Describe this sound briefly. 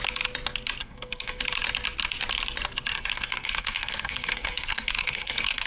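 Fast typing on a 60% mechanical keyboard: an aluminum Tofu case with a steel plate, Krytox 203g0-lubed NovelKeys Blueberry tactile switches and blank PBT Cherry-profile keycaps.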